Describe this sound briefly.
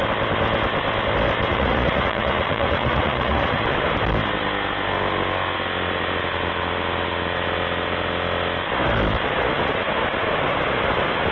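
Snowmobile engine running close by, mostly near idle, with the revs rising and falling several times.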